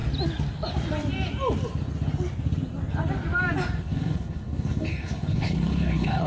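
Indistinct voices calling out in short bursts over a steady low engine hum that grows louder in the last couple of seconds.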